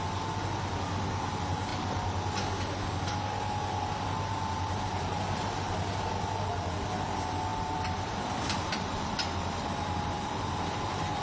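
Candy-bar forming and packaging line running: conveyor belts and machinery giving a steady mechanical noise with a constant hum. Two sharp clicks come about nine seconds in.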